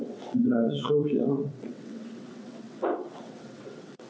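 A voice speaking faintly for about a second, well below the narration level, then near quiet with one brief soft sound near the end.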